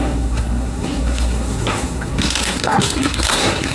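Paper and plastic packaging of a temporary tattoo kit being handled, rustling and crinkling, with sharper crackles from about two seconds in.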